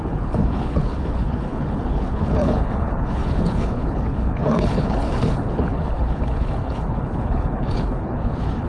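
A cat eating wet food from a stainless steel plate, with a few sharp clicks and scrapes of its teeth and tongue against the metal, the loudest about four and a half seconds in. A steady low rumble runs underneath.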